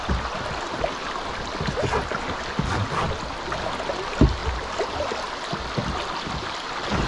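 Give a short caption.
River rapids rushing past the kayak hulls as a steady, even noise, with a few scattered low thumps and knocks.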